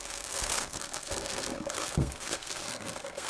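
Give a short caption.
White packing paper crumpling and crinkling as a bowl is unwrapped by hand.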